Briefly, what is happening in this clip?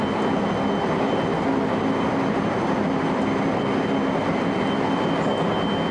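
JR electric train running steadily, heard from inside at the front: even rumble of wheels on rail with a low hum and a steady high whine, and a few faint clicks from rail joints.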